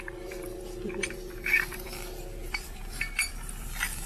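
Scattered light metallic clinks and clicks of an aluminium snatch block and its rigging hardware being handled, the sharpest click about three and a half seconds in. A steady hum runs underneath and stops about halfway through.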